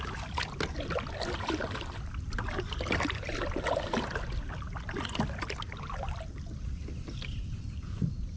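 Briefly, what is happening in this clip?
Kayak paddling.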